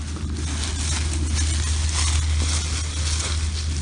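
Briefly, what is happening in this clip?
Young wild boars rooting with their snouts in dry leaf litter and soil: irregular rustling and crunching.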